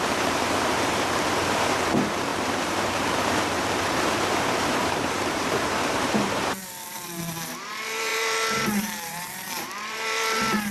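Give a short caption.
Handheld power tools dressing the laminated wooden keel.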